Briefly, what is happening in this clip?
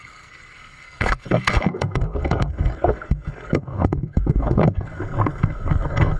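Fountain water heard through a GoPro's waterproof housing: a faint steady splash.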